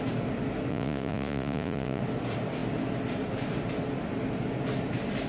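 Steady mechanical hum of a fan or cooling unit, with a few faint sharp clicks scattered through it.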